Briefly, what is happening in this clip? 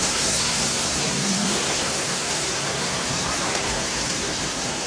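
Steady rushing hiss of a lit metal-melting furnace burner running during a brass pour, even throughout with no distinct knocks.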